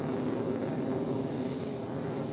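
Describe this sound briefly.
Su-30MKM fighter's twin AL-31FP turbofan engines running loud overhead during a display pass.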